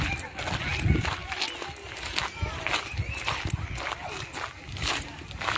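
Footsteps crunching on a gravel path at a walking pace, with faint voices in the background.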